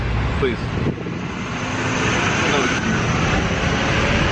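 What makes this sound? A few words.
road traffic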